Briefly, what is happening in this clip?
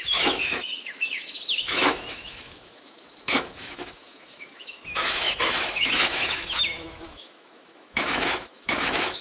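Small hand trowel scraping and scooping sand in repeated short strokes, with birds chirping.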